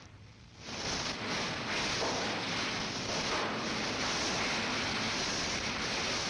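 Oil shale pouring out of the mine skip into a hopper: a steady rushing, rattling noise that sets in about half a second in after a brief lull.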